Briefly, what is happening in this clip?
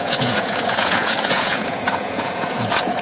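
Clicks, knocks and rattles of plugs and cables being handled: a small power inverter is plugged into a car's cigarette-lighter socket and a camera battery charger is connected to it.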